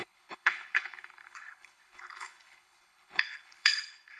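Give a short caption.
Metal spoon clinking and scraping against a ceramic mug while stirring a thick, crumbly mix of bread crumbs, crushed biscuits and milk.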